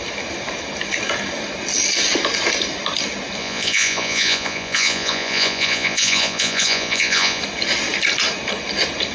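Someone eating close to a microphone: irregular wet chewing and mouth clicks, the loudest about three and a half seconds in.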